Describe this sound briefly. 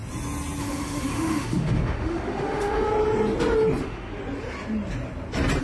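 Historic tram running, heard from inside the passenger car: a steady low rumble of wheels on rails and running gear.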